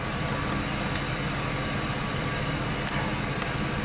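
A 2004 Ford F-150's 4.6-litre V8 running steadily, heard inside the cab as an even low hum. Two faint clicks come about half a second apart near the end.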